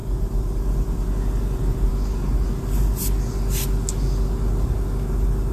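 Steady low rumble of city street traffic, with a steady hum under it and a few brief faint clicks about two and a half to four seconds in.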